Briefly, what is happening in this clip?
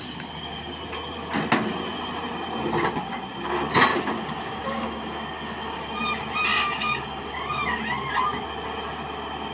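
Hyundai 210 excavator's diesel engine running steadily under hydraulic load as it digs and swings.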